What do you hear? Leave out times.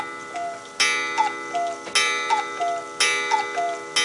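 Rombach und Haas 8-day cuckoo clock striking the hour.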